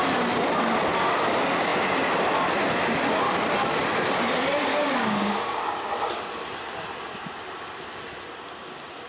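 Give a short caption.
A WAP-7 three-phase electric locomotive and its express coaches running through a station at speed.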